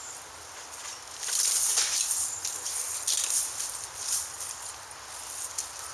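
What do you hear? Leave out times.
Armoured sword-fighting bout: flurries of sharp knocks and clatters as weapons strike each other, the shield and the armour.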